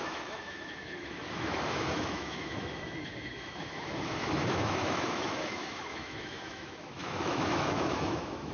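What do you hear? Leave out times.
Sea waves breaking on the shore.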